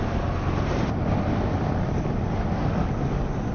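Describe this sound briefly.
Yamaha MT-07 motorcycle riding along, its parallel-twin engine running steadily under the rush of wind over the helmet-mounted microphone.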